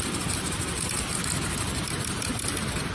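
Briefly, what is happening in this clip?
Yucca hand drill spun between the palms in a cedar hearth board.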